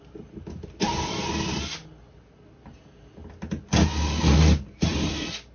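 Cordless drill-driver running in three short bursts, about a second each, the last two close together near the end, backing screws out of the RV slide-out trim.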